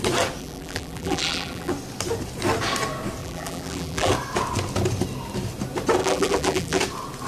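A spoon stirring and scraping a foamy slime mix of glue and shaving foam in a disposable plate: faint, irregular squelches and scrapes, with a quick run of them about six to six and a half seconds in.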